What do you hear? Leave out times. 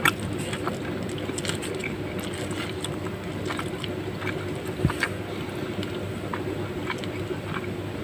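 Close-miked eating: a plastic spoon scraping and clicking against rice, fried beef lung and the paper wrapping, with biting and chewing, as scattered short ticks and clicks.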